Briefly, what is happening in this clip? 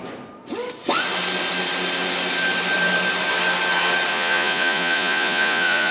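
Power ratchet unscrewing a Torx bolt that holds the starter motor.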